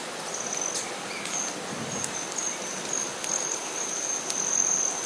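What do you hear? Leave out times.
A steady, high-pitched insect trill that runs unbroken, with a few faint ticks over it.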